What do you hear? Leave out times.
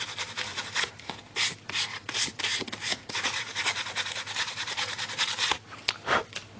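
Sandpaper rubbed quickly back and forth by hand over a rubber radiator hose, a rapid run of scratchy strokes with a couple of short breaks. The surface is being sanded clean and rough to take a puncture-repair patch.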